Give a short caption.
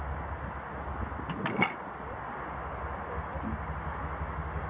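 Class 70 diesel locomotive running slowly, its engine giving a steady low rumble.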